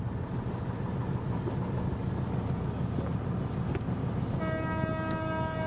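A boat's engine running with a steady low rumble, and near the end a horn sounding one steady note for about two seconds.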